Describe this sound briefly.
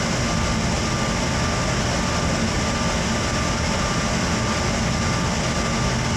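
Steady engine-room machinery noise aboard a car ferry: an even drone with a few steady hum tones running through it.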